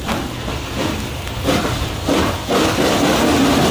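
Steam train running, heard from a vinyl LP recording: a steady rumble with regular beats that grow louder from about halfway through.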